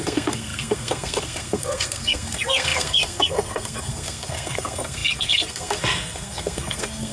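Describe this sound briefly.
A group of yellow domestic ducklings peeping: many short, high-pitched calls in quick irregular runs, overlapping one another.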